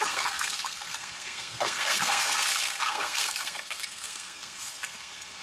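Water sloshing and splashing around people moving in it, loudest around two seconds in, then dying away to a faint steady hiss.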